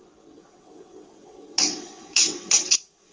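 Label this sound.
keyboard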